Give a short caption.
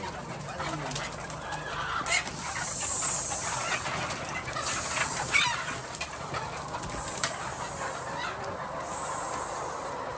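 A large flock of white laying hens clucking and calling all at once, a dense, continuous chorus of overlapping short calls, with scattered sharp clicks and knocks.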